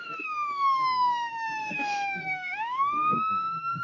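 Emergency vehicle siren wailing: its pitch falls slowly for nearly three seconds, then climbs again.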